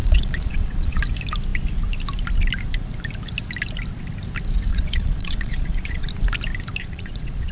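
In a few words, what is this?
water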